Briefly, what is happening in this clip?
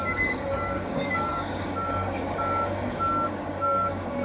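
Eltec 277 tracked log loader at work.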